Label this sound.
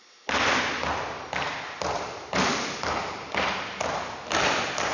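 footsteps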